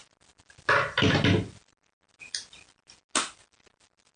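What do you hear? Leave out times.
K'nex plastic rods and connectors clicking and snapping as they are handled and pushed together by hand: a few separate clicks.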